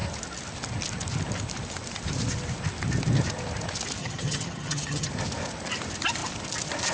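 Jack Russell terriers making a few short yips near the end while pulling on a coupler, over a low rumble of movement from the camera being carried along.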